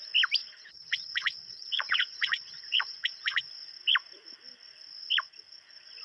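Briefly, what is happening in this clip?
Common quails calling: many short, sharp notes in quick irregular runs, over a steady high-pitched hiss.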